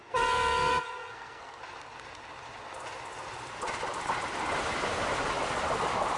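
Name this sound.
passing train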